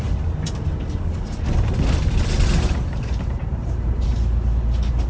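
Low, steady engine and road rumble heard from inside a moving bus, with a brief hiss about two seconds in.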